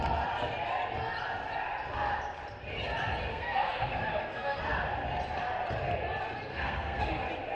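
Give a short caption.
A basketball bouncing on a hardwood gym floor in irregular thuds as it is dribbled and played, over the steady, indistinct voices of players and spectators in the gymnasium.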